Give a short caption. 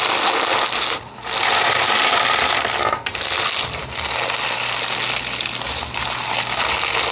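Crunchy lava rock slime with a clear base being squeezed, pressed and stretched by hand, its embedded crunchy beads crackling and crunching.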